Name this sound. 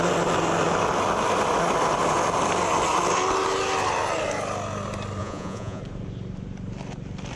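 chainsaw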